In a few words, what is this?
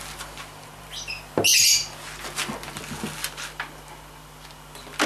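power drill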